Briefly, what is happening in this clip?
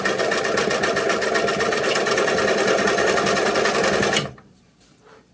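Vintage Baby Lock Companion 722 sewing machine running steadily as it stitches fabric.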